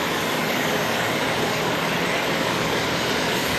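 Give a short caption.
Jet aircraft engine noise: a steady rushing sound with a faint high whine that slides slowly upward.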